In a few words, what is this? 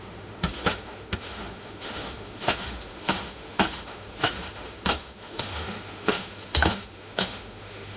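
metal scoop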